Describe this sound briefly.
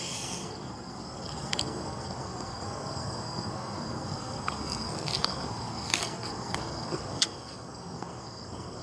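A steady high-pitched chorus of insects, crickets among them, over a low even rush, with a few sharp clicks scattered through.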